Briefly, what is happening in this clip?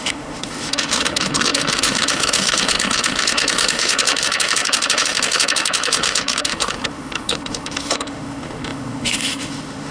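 Antique Frister & Rossmann hand-crank sewing machine stitching.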